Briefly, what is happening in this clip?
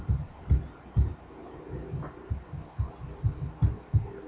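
Marker writing on a whiteboard.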